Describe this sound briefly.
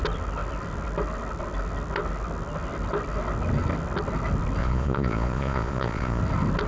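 Wind and road rumble on a bicycle-mounted action camera's microphone while riding.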